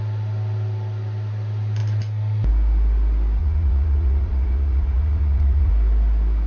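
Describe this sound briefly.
A steady low hum, with a few sharp little clicks and taps as the microdrive's small metal parts are handled.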